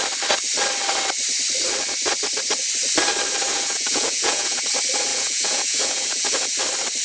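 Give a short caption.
Electric angle grinder grinding a stainless-steel piece: a steady, noisy grind with a faint motor whine underneath.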